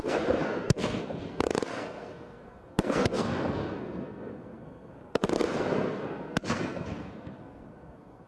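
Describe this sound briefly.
Consumer firework cakes, a 41-shot Blue Brocade Barrage repeater and a Let Freedom Rings repeater, firing together.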